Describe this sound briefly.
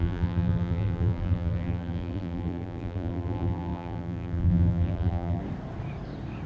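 Low engine rumble of vehicles crossing the bridge.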